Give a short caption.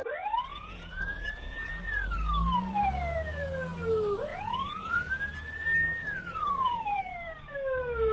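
Police siren wailing.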